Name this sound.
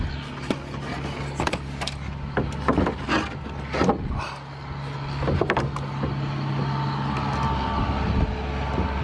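nail gun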